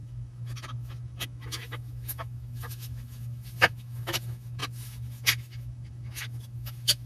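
Steel picks and a flat-bladed tool scraping and clicking against the retaining snap ring and clutch plates inside a GM 6T45 six-speed automatic transmission case, in irregular light ticks and scrapes, while the 1-2-3-4 clutch backing plate snap ring is being pried loose. A steady low hum runs underneath.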